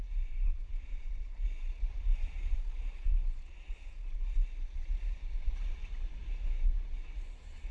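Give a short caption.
Shallow ocean surf sloshing and lapping around a wading angler, with frequent low thumps of water and wind buffeting against the microphone.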